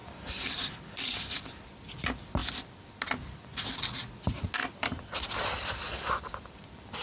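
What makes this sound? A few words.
handling noise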